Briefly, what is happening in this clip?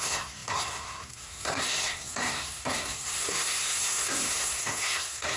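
Metal bench scraper sliding back and forth across a hot flat-top griddle in repeated strokes, each starting sharply, spreading cooking oil that sizzles under it.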